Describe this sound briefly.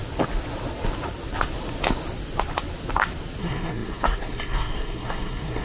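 Footsteps on a dirt forest trail with scattered sharp clicks.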